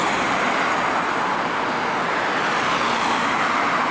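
Boeing 787-8 airliner's turbofan engines running at approach power as it passes low overhead on landing: a steady jet rush, with a faint high whine falling in pitch in the first second.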